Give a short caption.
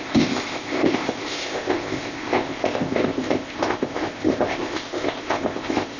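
A stirring stick knocking and scraping against the side of a bowl as a thick liquid-soap mixture is stirred.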